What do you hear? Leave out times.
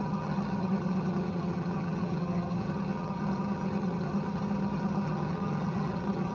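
1978 Johnson 115 hp Sea Horse V4 two-stroke outboard running with the cowling off.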